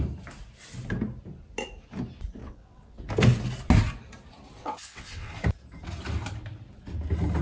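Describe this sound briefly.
Bottles, jars and dishes being lifted out of a refrigerator's door racks and wire shelves and set down: scattered irregular clinks and thunks.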